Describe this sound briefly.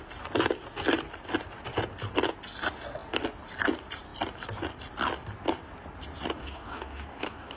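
A large block of hard, clear ice being bitten and crunched between the teeth.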